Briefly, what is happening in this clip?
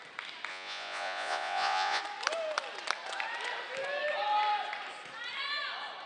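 Indoor volleyball match: a referee's whistle blows four short steady blasts, while players and spectators shout and cheer.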